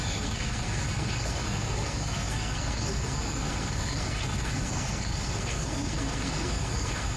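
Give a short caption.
Steady low outdoor background noise.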